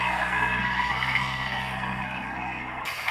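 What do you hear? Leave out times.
VST Shakti MT 270 mini tractor's diesel engine running steadily under load as it pulls a seed drill.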